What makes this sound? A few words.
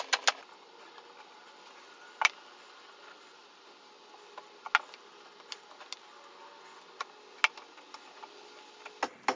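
hand saw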